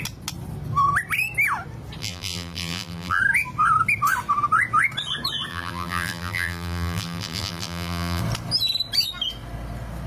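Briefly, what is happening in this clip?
White-rumped shama (murai batu) singing its full repertoire: fast, varied runs of whistles, chatters and harsh squawky notes.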